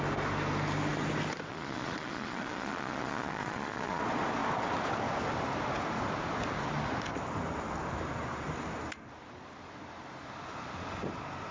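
Road traffic on the bridge, a steady rushing noise with a vehicle's low engine hum in the first second or so. The noise steps down suddenly about one and a half seconds in and again about nine seconds in.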